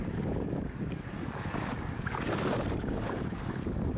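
Wind buffeting the deck-mounted camera's microphone, with choppy water splashing and lapping against the sea kayak's hull.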